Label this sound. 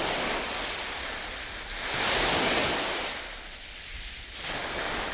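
ocean waves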